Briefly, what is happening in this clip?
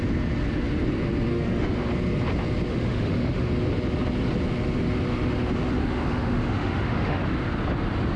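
Sport motorcycle riding at highway speed: loud wind rush over the microphone with the engine's steady note underneath.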